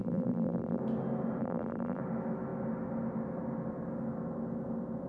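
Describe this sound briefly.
Large gong sounding in a sustained, dense wash of many overlapping tones, slowly fading.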